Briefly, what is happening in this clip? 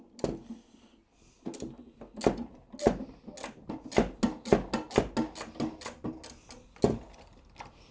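Links of a 1/6 scale Armortek Tiger 1 model tank track clattering and clicking against each other and the wheels as the track is worked round by hand. It comes in three bouts of quick clicks.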